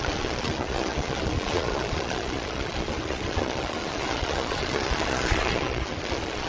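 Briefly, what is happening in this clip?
Steady rushing noise of a heavy rainstorm with strong wind, wind buffeting the microphone.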